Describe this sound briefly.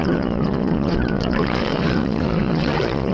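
Sea water sloshing and lapping around a camera bobbing at the surface, with many small splashes and gurgles close to the microphone.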